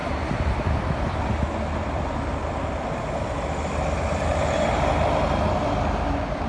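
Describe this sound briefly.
Wind buffeting a phone microphone on a moving bicycle.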